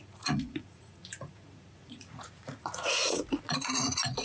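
Close-miked eating of La Paz batchoy noodle soup: a single sharp click about half a second in, then chewing from about three seconds on.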